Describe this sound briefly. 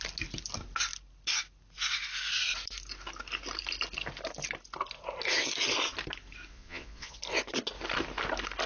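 Close-miked chewing of rosé jjimdak, braised chicken and glass noodles in a creamy sauce: a steady run of wet, clicky mouth sounds.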